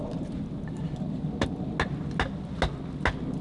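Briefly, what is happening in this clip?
A bushcraft knife being batoned through kindling on a wooden block, struck with a wooden stick.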